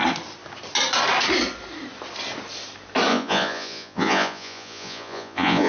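A man coughing in repeated fits: about five bursts, some of several coughs in quick succession, with short pauses between.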